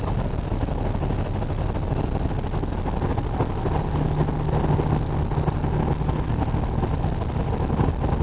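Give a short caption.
Semi-truck's diesel engine and road noise inside the cab while driving, a steady drone.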